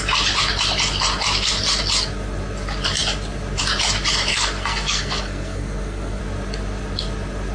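Plastic bottle of liquid ice cream base being shaken hard in quick strokes, about four or five a second: two bursts of a couple of seconds each with a single shake between.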